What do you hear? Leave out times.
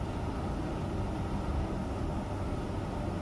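A cricket chirping.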